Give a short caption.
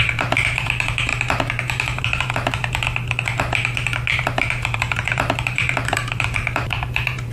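Slow, steady typing on an Av3 mechanical keyboard with an FR4 plate and lubed HHHH H1 linear switches (Durock 62 g springs, Krytox 205g2, films), a rapid irregular run of keystroke clicks. The keycaps alternate between Cherry-profile ABS doubleshots and KAT-profile PBT. A steady low hum runs underneath.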